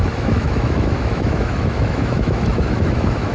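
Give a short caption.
Steady rushing noise, like a fan or air on the microphone.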